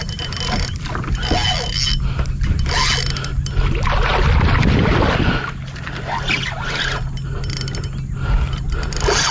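Fishing reel and rod being worked while fighting a hooked snook from a kayak: mechanical clicking and turning, with water splashing as the fish thrashes at the surface. A louder rush of noise comes about halfway through.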